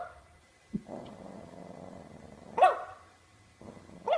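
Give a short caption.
A dog giving two loud, rough drawn-out vocalisations.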